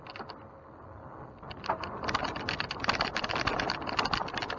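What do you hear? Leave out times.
Mountain bike ridden along a dirt trail: tyres rolling over dirt and stones, with the chain and frame clattering and rattling over bumps.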